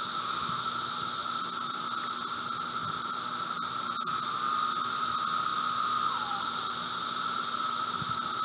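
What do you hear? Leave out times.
Chorus of Brood V seventeen-year periodical cicadas, Magicicada septendecim among them: a steady, even drone of many insects calling at once.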